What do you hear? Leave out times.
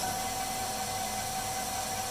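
Benchtop CNC lathe running a brass part, its spindle giving a steady whine over an even hiss.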